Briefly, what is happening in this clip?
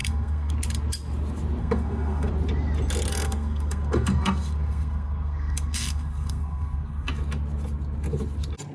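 Hand ratchet clicking in quick runs as the 14 mm rear brake caliper bolts are run down.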